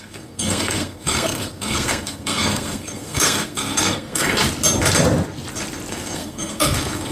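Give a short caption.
Gloved hand kneading and squeezing raw minced meat in a glass dish: quick runs of squishing and slapping in three bursts.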